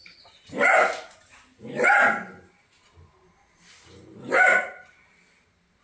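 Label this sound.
dog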